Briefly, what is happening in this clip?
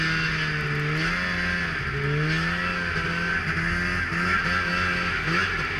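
Snowmobile engine running under constantly changing throttle, its pitch rising and falling again and again, over a steady rushing hiss.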